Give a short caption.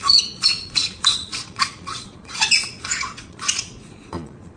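Plastic scraping and clicking as an LED bulb's plastic base is twisted out of its plastic screw lamp socket.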